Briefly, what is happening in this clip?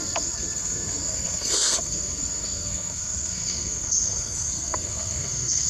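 Steady high-pitched drone of insects calling in the trees.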